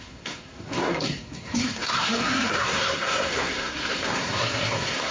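Water poured from a glass jug into an espresso machine's removable plastic water tank: a steady splashing pour that starts about one and a half seconds in, after a few light knocks as the jug is handled.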